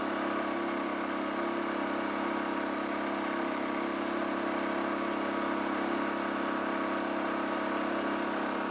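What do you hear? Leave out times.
Single-cylinder, air-cooled two-stroke Sachs 600 diesel of a Holder Cultitrac A12 running steadily under ploughing load.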